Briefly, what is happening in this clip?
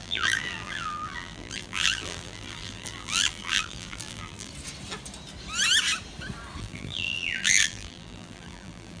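Aviary birds calling in short, sharp squawks and chirps, some sweeping up or down in pitch. The calls come irregularly.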